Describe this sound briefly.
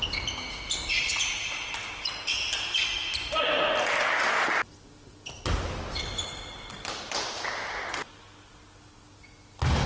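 Table tennis rallies in a hall: the celluloid ball clicking off bats and table, in about six short stretches that each cut off suddenly into near silence. Loud shouting comes with some points, notably in the first two stretches.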